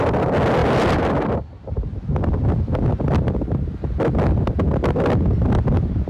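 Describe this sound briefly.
Strong wind buffeting the microphone in loud gusts.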